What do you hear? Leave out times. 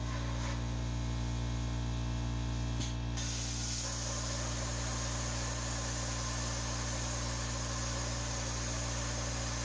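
CNC plasma cutter cutting metal plate: a steady hiss of the plasma arc over a constant low machine hum.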